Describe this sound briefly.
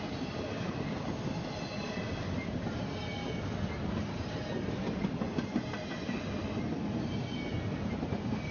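Double-stack intermodal freight cars rolling past at speed: a steady loud rumble with the clickety-clack of wheels over the rails, and faint high squealing from the wheels coming and going.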